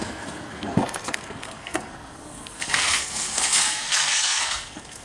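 Rustling of fabric gear bags and clothing with a few light knocks as kit is handled and packed. Two longer spells of rustling come in the middle.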